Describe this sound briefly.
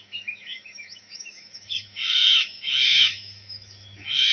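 Many birds chirping and twittering in a morning chorus.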